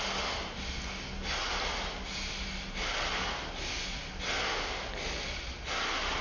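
Bhastrika (bellows) breathing through one nostril with the other held shut: forceful in-and-out breaths rushing through the nose, a strong one about every one and a half seconds.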